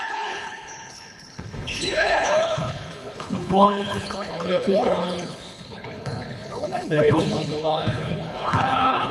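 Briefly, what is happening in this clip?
A basketball bouncing on an indoor court amid players' indistinct calls and voices, all echoing in a large sports hall.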